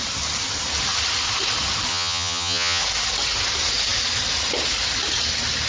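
Shredded cabbage and peas sizzling in hot oil in a metal kadhai while a steel spatula stirs them, with a few sharp knocks of the spatula against the pan.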